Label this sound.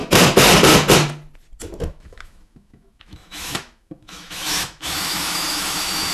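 power drill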